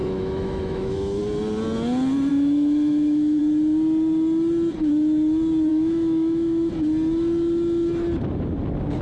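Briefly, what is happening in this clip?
Yamaha Banshee 350's two-stroke twin engine being run hard to clear out carbon, with a steady high note that climbs a little.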